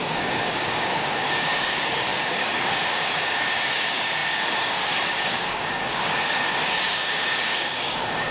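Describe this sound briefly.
F-22 Raptor jet engines running on the ground.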